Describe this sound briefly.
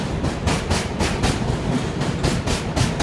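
New York City Subway R188 cars departing, wheels clacking over the rail joints in a quick rhythm over a steady rumble as the cars pass close by.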